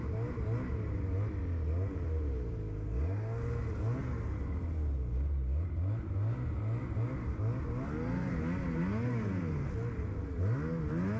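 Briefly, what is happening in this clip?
Snowmobile engine running under riding load, its revs rising and falling again and again as the throttle is worked.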